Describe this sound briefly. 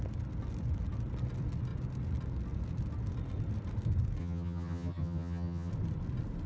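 Steady low rumble of a moving car heard from inside the cabin: engine and tyres running on a wet highway.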